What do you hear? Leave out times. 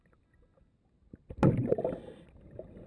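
Underwater sound as picked up by a submerged camera.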